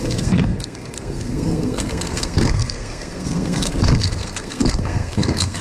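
Mini Valk 3 M speedcube being turned fast one-handed, a light plastic clicking and clattering broken by several sharp knocks. The last knock, just before the end, comes as the solved cube is set down on the mat and the hand slaps the stackmat timer to stop it.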